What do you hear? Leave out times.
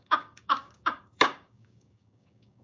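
A woman laughing hard.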